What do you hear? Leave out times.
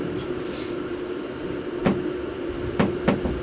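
Scattered knocks and clunks from props and furniture being moved during a stage scene change, about nine at irregular intervals, over a steady hum.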